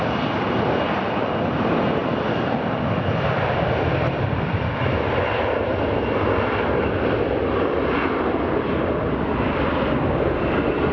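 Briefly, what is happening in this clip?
Airbus A321-200 airliner's twin jet engines spooling up to takeoff power for the takeoff roll.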